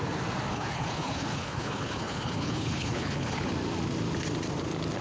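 Steady outdoor background of road traffic with faint voices, and a few brief clicks in the middle.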